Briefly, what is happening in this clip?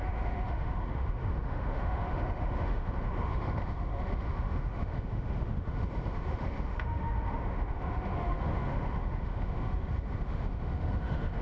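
2012 Zero S electric motorcycle's motor whine, rising and falling in pitch several times as the bike speeds up and slows down, over a steady rush of wind and road noise.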